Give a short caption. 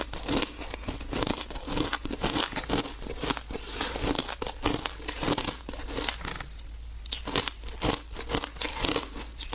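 Close-miked crunching of shaved ice being bitten and chewed, a dense run of crisp crunches throughout, with a metal spoon scraping through the ice in a glass tray.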